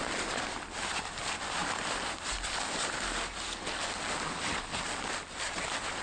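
Nylon tent fabric and its stuff sack rustling and crinkling as a folded dome tent is forced into the bag by hand, with many small crackles and scrapes throughout.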